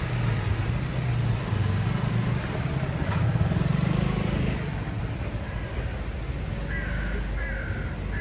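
Low engine rumble from road traffic that drops away about halfway through, then a crow caws four times in quick succession, each caw falling in pitch.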